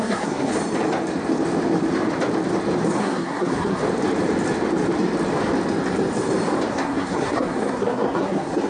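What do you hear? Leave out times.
Loaded Autoballaster hopper wagons of a heavy ballast train rolling slowly past close by: a steady rumble with the clatter of wagon wheels on the rails.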